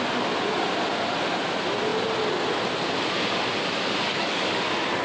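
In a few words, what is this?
waterpark water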